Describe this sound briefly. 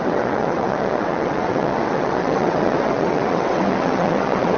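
Ocean surf washing onto a sandy beach.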